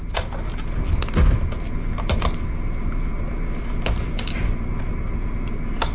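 Small, irregular clicks and snips of hand wire strippers stripping the insulation off electrical cable cores, with a soft knock about a second in.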